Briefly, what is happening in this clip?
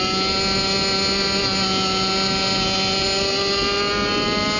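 Two-stroke kart engine pulling hard down a straight, heard from on board the kart, its pitch climbing slowly and steadily.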